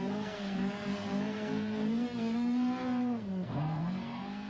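Opel Manta 400 rally car's four-cylinder engine running at high revs under hard driving, its note wavering as the throttle is worked. About three and a half seconds in the note dips away and a second Manta's engine takes over.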